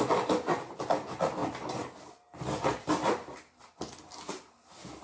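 Fingers scratching and peeling packing tape off a cardboard box, with cardboard rubbing and scraping, dense at first and then in separate bursts.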